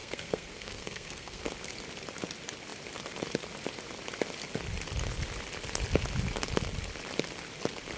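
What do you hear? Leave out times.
Steady rain, with individual drops ticking sharply against a hissing wash.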